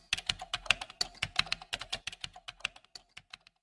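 Typing on a computer keyboard: a quick, uneven run of keystrokes that grows fainter and stops shortly before the end.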